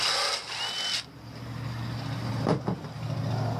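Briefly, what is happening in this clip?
Cordless drill-driver running screws into the sheet metal of a furnace's secondary heat exchanger.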